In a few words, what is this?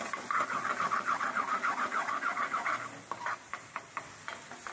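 stirring pan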